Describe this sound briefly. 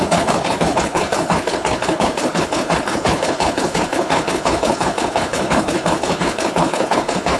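CNY E960 computerized embroidery machine stitching.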